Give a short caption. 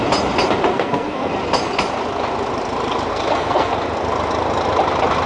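Class 207 'Thumper' diesel-electric multiple unit 1317 passing.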